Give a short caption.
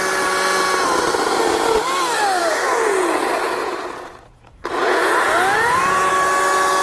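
Ryobi 14-inch 40 V brushless cordless chainsaw cutting a small hardwood tree trunk, run in three bursts with two short pauses. Its electric whine dips and recovers in pitch as the chain works through the wood.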